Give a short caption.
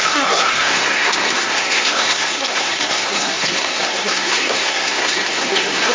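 Footsteps of a large crowd of runners on a wet asphalt road, with indistinct voices of runners and spectators.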